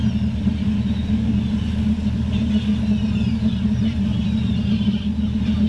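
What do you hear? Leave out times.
A steady low engine drone, with scattered calls of seagulls above it.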